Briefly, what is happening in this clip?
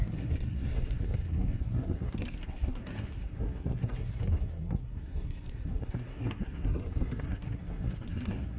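Wind buffeting the microphone of a mountain bike descending fast on a dry dirt trail, mixed with the tyres crunching over gravel and the bike rattling over bumps in a steady stream of small knocks.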